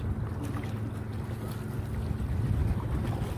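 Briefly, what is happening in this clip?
Wind rumbling on a phone microphone over a steady low hum, with the sea washing against a rock breakwater.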